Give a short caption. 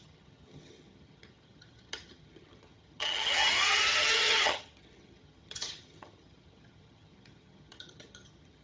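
Cordless drill-driver unscrewing the small screws that hold a circuit board.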